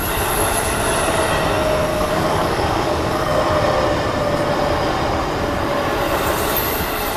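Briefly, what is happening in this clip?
Japanese level-crossing warning bell ringing steadily while a JR East E233-series electric commuter train rumbles and clatters over the crossing and drowns it out.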